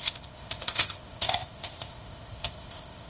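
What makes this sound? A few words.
paper handling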